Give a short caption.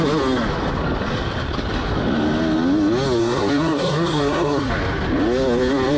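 2024 KTM 300 XC-W two-stroke single-cylinder dirt bike with an Akrapovic slip-on exhaust, ridden hard.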